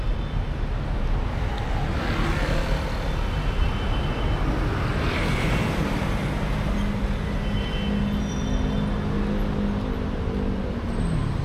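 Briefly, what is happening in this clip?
City street traffic: a steady rumble of vehicle engines, with vehicles passing close by now and then.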